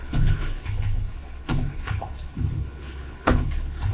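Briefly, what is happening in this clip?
Keystrokes on a computer keyboard.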